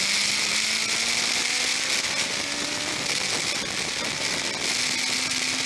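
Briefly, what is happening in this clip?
Sports motorcycle engine from an onboard camera with heavy wind rush. The engine note falls as the bike slows.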